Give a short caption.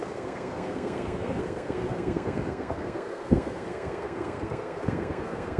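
Outdoor city ambience: a steady low rumble of traffic with wind buffeting the microphone.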